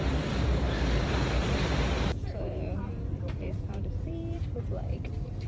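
Loud, steady rushing noise with a deep rumble while walking through an airport jet bridge. It cuts off abruptly about two and a half seconds in, giving way to the quieter hum of an aircraft cabin with a few faint voices and clicks.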